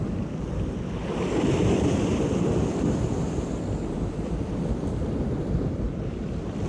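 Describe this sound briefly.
Sea swell washing against a rocky shore.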